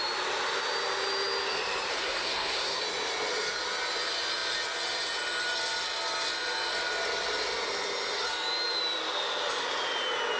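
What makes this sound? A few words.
chop saw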